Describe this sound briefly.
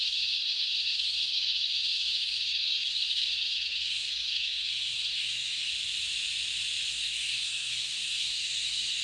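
A dense chorus of many cicadas singing at once: a loud, steady, high-pitched drone that does not let up.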